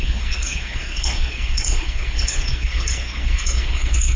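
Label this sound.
fly-tying bobbin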